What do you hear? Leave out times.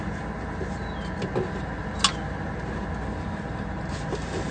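Large channel-lock pliers working a fuel filter's water separator bowl loose.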